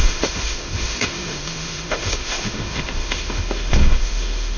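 Vehicle sounds with a low rumble and a few light knocks, then one loud, sharp thump about four seconds in.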